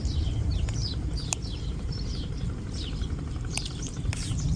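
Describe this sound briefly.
Small birds chirping over and over in quick, short falling chirps, above a steady low rumble, with a few sharp clicks.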